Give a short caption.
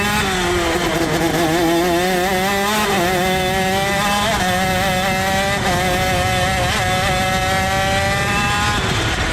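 125cc Rok Shifter kart's two-stroke engine at racing speed, its pitch climbing and dropping over and over as it revs up through the gears and falls off for the corners.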